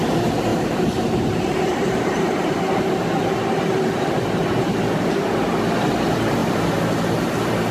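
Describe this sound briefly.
A New York City Subway R188 7 train pulls out of an underground station, over a heavy rumble of cars and wheels.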